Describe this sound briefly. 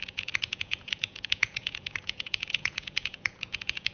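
Fast, continuous typing on a Neo65 mechanical keyboard with vintage Cherry MX Black linear switches and GMK doubleshot ABS keycaps, built plateless with no foam: a dense run of crisp keystroke clacks.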